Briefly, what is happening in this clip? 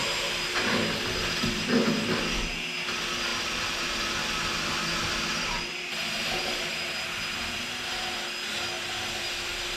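Angle grinder running with a steady high whine.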